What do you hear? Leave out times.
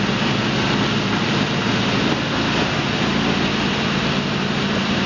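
Air-cooled radial aircraft engine on a hot-rod truck, running steadily on its first firing with an even, unchanging drone.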